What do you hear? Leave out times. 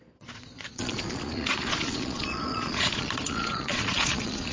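Raw chicken pieces being squished and turned by hand in a thick yogurt-and-spice marinade in a stainless steel bowl.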